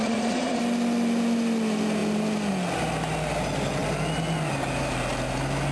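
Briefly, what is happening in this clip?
John Deere 8530 tractor's six-cylinder diesel engine running steadily under load while pulling a subsoiler through the ground.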